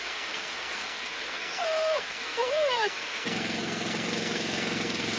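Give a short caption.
A lit fuse hissing steadily.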